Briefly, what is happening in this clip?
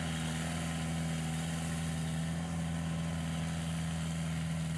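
Engine of a tracked rice carrier loaded with grain sacks, running steadily at an even pitch as it crawls across the harvested paddy.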